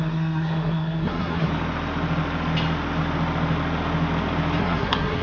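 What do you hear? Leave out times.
Compact tractor engine running steadily while it drags a rear box blade over dirt, with scattered light clicks.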